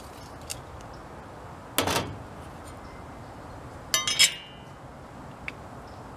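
Metal tools handled on a sheet-metal cabinet top: a short clatter about one and a half seconds in, then a quick run of sharp, ringing clinks about three and a half seconds in as a metal speed square is set down against a metal strip.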